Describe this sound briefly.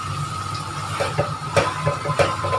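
Wooden spatula knocking and scraping against a wok in irregular taps as soft boiled rice vermicelli (bee hoon) is tossed with vegetables. A faint steady high tone runs underneath.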